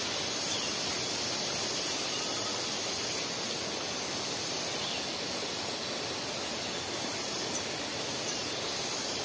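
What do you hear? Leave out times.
Steady high hiss of insects in the undergrowth, pulsing faintly and regularly.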